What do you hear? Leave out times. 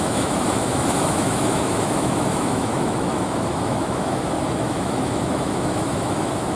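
Rough sea surf.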